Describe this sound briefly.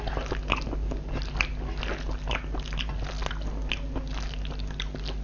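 Close-miked chewing of a mouthful of rice and spicy egg curry.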